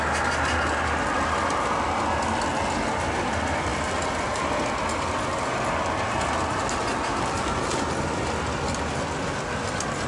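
A 1:48-scale LEGO model of a Union Pacific gas turbine electric locomotive running on LEGO track, pulling freight cars. Its Tsunami 2 sound decoder plays a steady gas turbine whine through a small 40 mm speaker, over the running of its LEGO train motors. Scattered sharp clicks come from the wheels on the plastic track.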